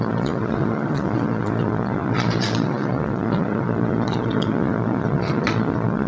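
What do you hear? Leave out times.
A person eating: chewing, with scattered short clicks of a plastic spoon and fork against a plastic meal tray, over a steady background hiss.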